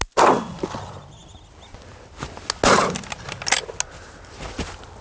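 Several shotgun shots fired at passing ducks, about five sharp cracks at uneven intervals, the last near the end the loudest.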